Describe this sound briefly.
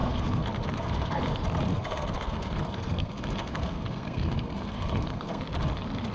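Steady rushing road and wind noise from riding a bicycle, with many small crackles throughout.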